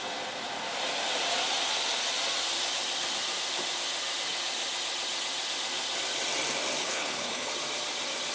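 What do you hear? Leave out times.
Belt grinder running with a steel knife blade pressed against its abrasive belt: a steady grinding hiss.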